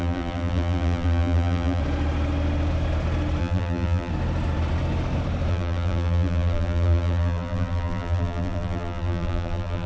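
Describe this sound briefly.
UTB 445 tractor's three-cylinder diesel engine running steadily as the tractor drives along, heard from inside the cab. A fainter whine slowly rises and falls in pitch over the engine.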